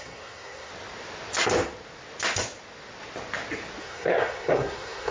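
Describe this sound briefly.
Pneumatic brad nailer firing F20/F30 brad nails into plywood panels: sharp clacks, often two in quick succession, about ten shots in all, between softer knocks of the wooden panels being handled.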